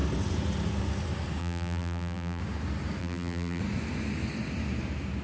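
City bus's diesel engine running as the bus drives away, a low rumble that slowly fades, over a steady hiss of road traffic.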